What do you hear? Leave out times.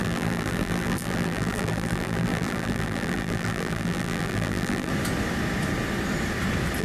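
Airbus A350-900 cabin noise during pushback: a steady low rumble with several faint, steady whining tones over it and a few scattered small ticks.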